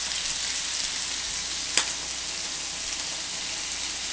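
Shrimp, chicken and mixed vegetables sizzling in a wok over a gas burner, a steady frying hiss, with one sharp click about two seconds in.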